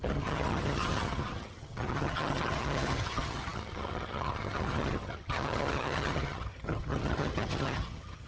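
Skis hissing through powder snow in a run of turns, the sound swelling and fading about five times as each turn digs in and sprays snow.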